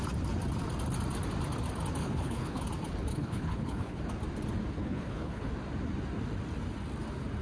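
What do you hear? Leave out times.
City street ambience.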